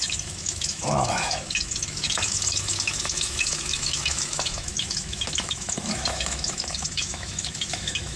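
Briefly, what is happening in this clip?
Breadcrumb-coated pike pieces frying in hot oil in a pan: a steady sizzle full of fast, fine crackling pops.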